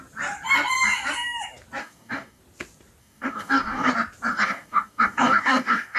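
Backyard poultry calling: a rooster crows about half a second in, then a quick run of short calls from the flock over the last three seconds.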